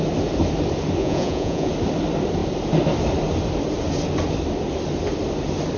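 Interior of an R142 subway car running between stations: a steady, loud low rumble of wheels and running gear, with a few sharp clicks over the track.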